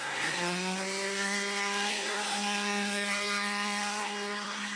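Black+Decker square-pad palm sheet sander switched on, its motor spinning up in under a second to a steady buzzing run while sanding a plywood panel with 150-grit paper.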